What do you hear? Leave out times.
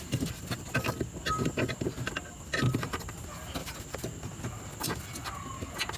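Hands working the wiring and plastic plug of an H4 LED headlight bulb behind a car's headlight housing.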